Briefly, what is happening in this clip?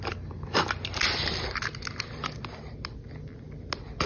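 Small keychain box cutter slitting the tape along a cardboard box's flap.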